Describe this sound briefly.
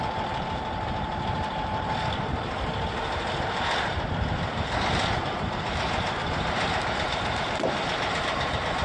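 Caterpillar D8 bulldozer's diesel engine running steadily as it pulls a tow strap taut.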